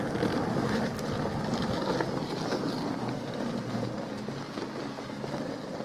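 Longboard wheels rolling over an asphalt lane, a steady rumbling noise with wind on the microphone; it cuts off suddenly near the end.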